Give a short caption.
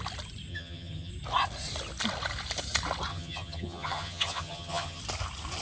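Bare feet splashing and squelching through shallow water and wet grass, with scattered small splashes.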